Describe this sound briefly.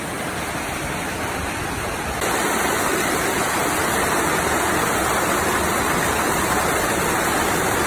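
Creek water rushing over rocks and down a small cascade.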